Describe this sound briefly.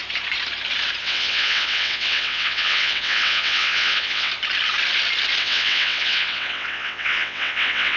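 Continuous dense rattling, like shakers, running throughout.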